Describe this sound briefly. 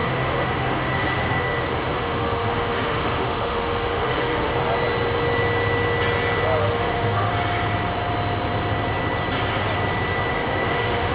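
Steady hissing rush from a South Maitland Railways 10 class steam tank locomotive standing in steam, mixed with the running of a truck-mounted hydraulic crane lifting coal.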